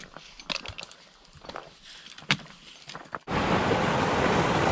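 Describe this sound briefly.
Hiking boots crunching and trekking-pole tips clicking on a rocky, gravelly trail: quiet, irregular taps.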